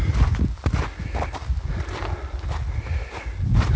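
Footsteps on snow, walking, heard as a series of uneven crunches over a low rumble.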